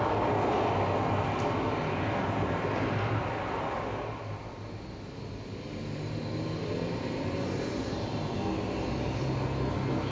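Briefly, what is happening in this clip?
Live electroacoustic improvisation of field recordings and processed radio.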